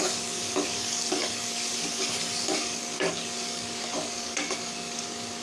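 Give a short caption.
Potatoes, tomato and onion frying in mustard oil in a kadhai, sizzling steadily, while a spatula stirs the masala through. The spatula knocks and scrapes against the pan at irregular moments, about a dozen times.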